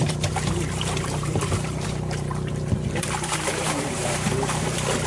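Water splashing and sloshing as a long-handled landing net is swept through a fish-transport tank and scoops out carp, with one sharp knock about three seconds in. A steady motor hum runs underneath.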